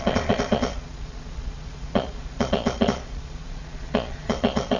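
Quick runs of clicks from the ZW-CT1 VFD inverter's keypad arrow button, pressed again and again in three bursts, stepping the acceleration time down. A steady low hum runs underneath.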